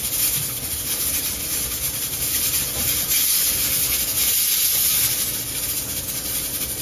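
A black nylon slotted spoon stirring chicken in a large aluminium pot, scraping against the pot's sides and bottom, over a steady hiss. Two louder scrapes come about three and a half and four and a half seconds in.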